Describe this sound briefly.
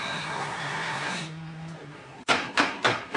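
Wood-shop noise.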